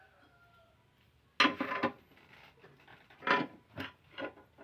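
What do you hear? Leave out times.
Steel tools and tie rod end parts clinking and knocking against a steel bench vise as they are handled, about a dozen sharp, irregular metallic knocks.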